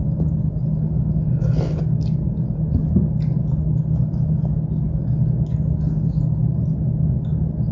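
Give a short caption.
Close eating sounds of a meal of stir-fried baby octopus and noodles: wet chewing and biting, with a few sharp clicks of the tongs and spoon, over a steady low hum.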